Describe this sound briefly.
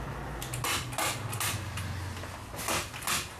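Hand staple gun firing staples through a film membrane into the wooden roof window frame and battens: a series of sharp snaps, about nine in three quick clusters.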